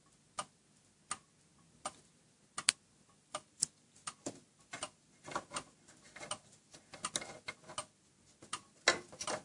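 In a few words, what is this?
clock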